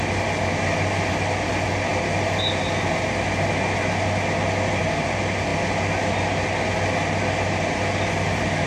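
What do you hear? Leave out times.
A steady, unchanging low hum, strongest in its deep note, over an even background hiss.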